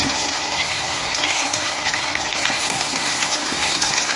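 Marinated chicken necks deep-frying in hot oil in a karahi as more pieces are dropped in by hand: a steady sizzle dotted with many small crackles and pops.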